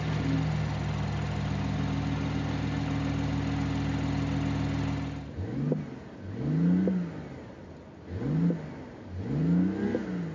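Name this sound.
car engine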